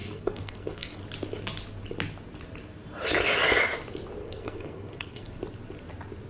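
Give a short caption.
Fingers squeezing and mixing water-soaked rice with dal in a glass bowl: soft wet squishing and small clicks and drips.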